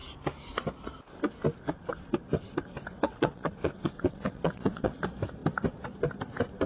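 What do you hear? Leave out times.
Jogging footsteps on a concrete path.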